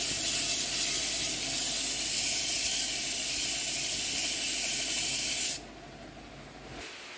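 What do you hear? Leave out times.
Sandpaper held by hand against a freshly machined brake drum spinning in a metal lathe: a steady hiss over the hum of the running lathe.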